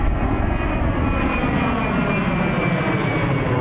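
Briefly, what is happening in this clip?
Boeing 737 jetliner's twin turbofan engines at takeoff thrust: a loud, steady jet rumble as it climbs out.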